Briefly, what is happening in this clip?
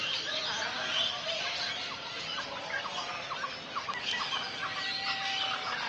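A chorus of many caged birds chirping and calling over one another in a dense stream of short chirps.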